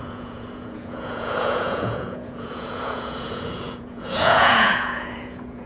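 A woman yawning with her mouth wide open as part of a vocal warm-up: three long, breathy yawns, the last one, near the end, the loudest. A faint steady hum lies underneath.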